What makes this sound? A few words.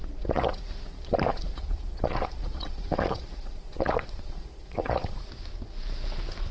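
swallowing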